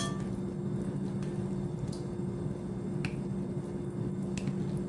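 Plastic salad spoon and fork tossing shredded vegetables in a glass bowl: soft squishing with a few scattered light clicks, the sharpest about a quarter second in. A steady low hum runs underneath.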